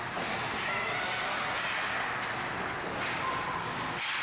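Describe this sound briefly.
Sound of an ice hockey game in an indoor rink: spectators' voices and calls over a steady wash of arena noise, broken by sharp clacks and scrapes of sticks, puck and skates on the ice.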